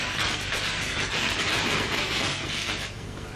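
Plastic bubble-wrap packaging crinkling and rustling as it is handled and opened, a dense crackle that thins out near the end.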